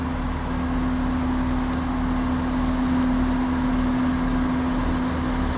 Vlakové nádraží Liberec Nákladní, Liberec, Česko - Central station Liberec
Central station, train arrival announcement, heels in the subway and the sound of the waiting train engine.
Severovýchod, Česká republika, June 2020